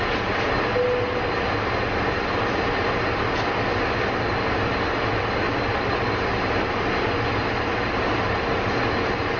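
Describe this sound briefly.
Airliner cabin noise in the galley: a steady, even rush of air with a low hum underneath, unchanging throughout.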